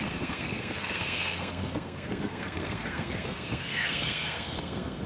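Wind buffeting the microphone over a steady low rumble, with a few faint high-pitched calls or whistles now and then.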